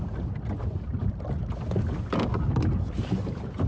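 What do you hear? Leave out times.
Choppy sea water slapping and lapping against a floating layout blind's hull, with wind buffeting the microphone; the water noise swells and eases irregularly, with a couple of brief sharp knocks.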